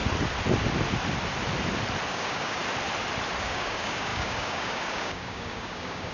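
Flooded creek rushing: the steady hiss of fast, high water. About five seconds in it cuts to a quieter, duller background.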